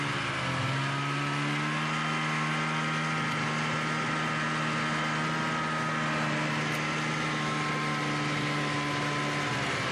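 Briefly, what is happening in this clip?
Snowmobile engine running while towing a sled, heard from on board.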